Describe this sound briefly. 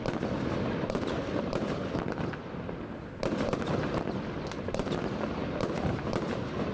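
Lesli 'One Million Blinkers' 33-shot firework cake firing shot after shot.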